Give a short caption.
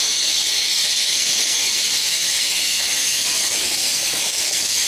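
Dense, steady chorus of jungle insects, a high shimmering buzz from many callers at once.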